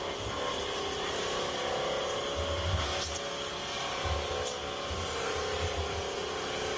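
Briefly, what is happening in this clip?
Rotary barrel grinder rasping the inside wall of a wooden cask: a steady scraping of the cutting head on the staves over a constant motor hum and high whine, with irregular low rumbles.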